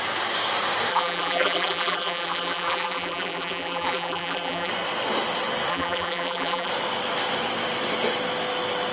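Steady rolling, grinding noise of a boat-launching cradle on slipway rails, hauled by steel wire rope, with a faint steady whine coming in about halfway through.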